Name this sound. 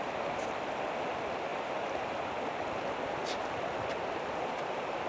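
stream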